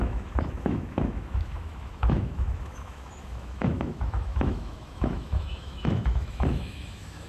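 Aerial fireworks shells bursting in quick, irregular succession: about fifteen sharp booms, each trailing off in echo, the loudest near the end.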